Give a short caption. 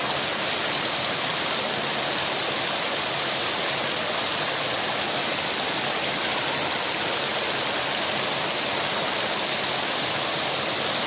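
Small mountain stream running over rocks and little cascades, a steady, unbroken wash of water noise.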